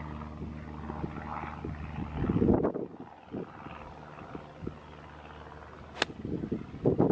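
One sharp click of a golf iron striking the ball about six seconds in, over a steady low engine drone. Wind buffets the microphone a little before halfway and again near the end.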